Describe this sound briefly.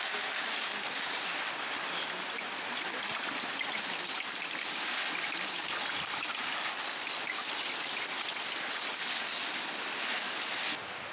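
Handfuls of fresh leafy greens rustling and crackling as they are dropped into a large aluminium pot.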